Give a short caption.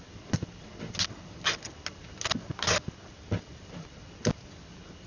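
Scissors snipping through thin stepper-motor lead wires, along with small handling clicks: a string of short, sharp snips and ticks, irregularly spaced.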